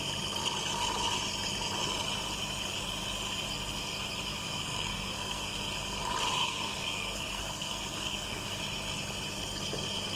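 Water aspirator on a sink tap running steadily, tap water rushing through it into the sink with a steady hiss. It is drawing the vacuum for a Büchner funnel filtration, pulling the crystals dry.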